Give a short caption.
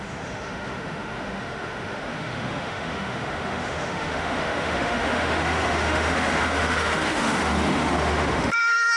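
Mercedes-Benz Sprinter ambulance's engine running and growing louder as it pulls out of the bay.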